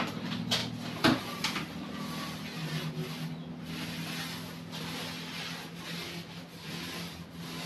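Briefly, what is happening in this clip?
Paint roller on an extension pole rolling paint onto a concrete wall: repeated soft rasping strokes.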